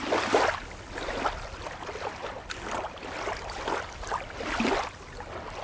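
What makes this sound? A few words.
water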